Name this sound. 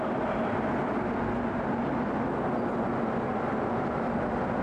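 road traffic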